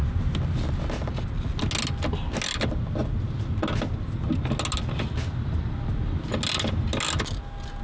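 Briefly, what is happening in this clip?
Scattered sharp metallic clicks and clinks, about seven over the stretch, from hand tools working two 10 mm bolts loose on a bracket in a car's engine bay. A steady low background rumble runs underneath.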